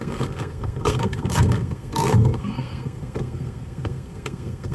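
A socket on a ratchet handle turning out a screw in a plastic truck door panel: a few short scraping, rubbing bursts in the first two and a half seconds, then scattered light metal clicks.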